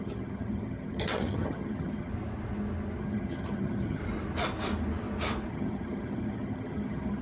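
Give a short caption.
Wire-feed (MIG) welder laying tack welds on a steel hood patch panel.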